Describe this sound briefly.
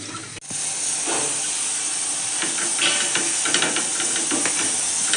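A steel ladle stirring thin ragi and rice dosa batter in a steel bowl, with sloshing and many light clinks against the bowl.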